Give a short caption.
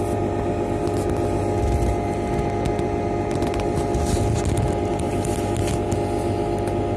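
Steady hum and fan noise from a running HP 9825B desktop computer.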